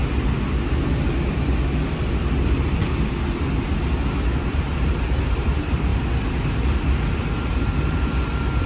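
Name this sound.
streetcar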